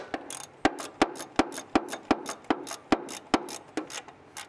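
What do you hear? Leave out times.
Mechanical tool work on a car: long runs of quick, irregular, sharp clicks and taps.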